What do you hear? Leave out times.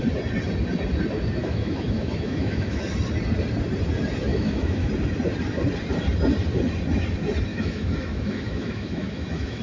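Freight cars of a manifest train, covered hoppers and tank cars, rolling past with a steady rumble of steel wheels on the rails.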